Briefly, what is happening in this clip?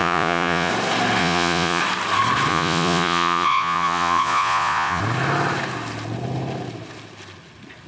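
Ford Mustang V8 drifting in circles, its rear tyres spinning and squealing while the engine revs up and falls back in repeated surges. The sound fades as the car slides away across the lot.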